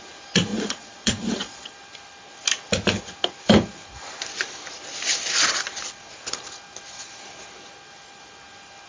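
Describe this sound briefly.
Brayer rolling acrylic paint out across a gel printing plate, giving irregular sticky clicks and ticks.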